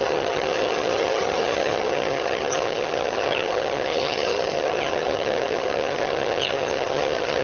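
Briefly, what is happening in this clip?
Waterhole ambience: a steady background hum and hiss, with a few short, high bird chirps scattered through it.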